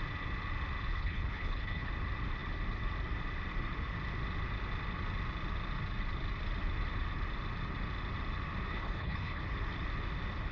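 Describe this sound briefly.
KTM 1090 Adventure's V-twin engine running steadily while the motorcycle is ridden at an even pace.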